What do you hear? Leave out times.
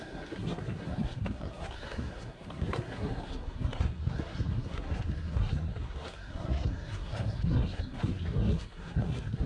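Wind buffeting a body-worn camera microphone in an uneven low rumble that swells and fades, with footsteps on a dirt path as the wearer walks.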